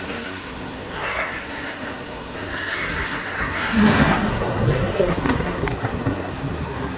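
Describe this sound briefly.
Thunderstorm.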